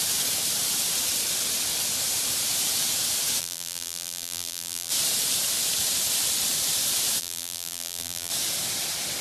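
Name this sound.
waterfall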